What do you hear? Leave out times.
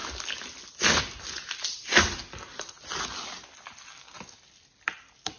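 Hands squeezing, folding and stretching a large mass of slime mixed with clay and glitter, making irregular wet crackling and popping.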